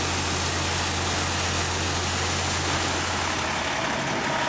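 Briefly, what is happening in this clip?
Fire trucks' diesel engines running steadily, a low hum under a constant rushing noise.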